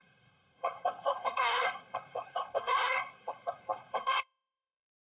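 Domestic hen clucking: a quick run of short clucks broken by two longer, louder calls about a second apart, stopping abruptly.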